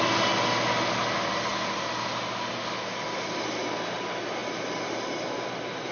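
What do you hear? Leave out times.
Freightliner Class 66 diesel locomotive passing at speed.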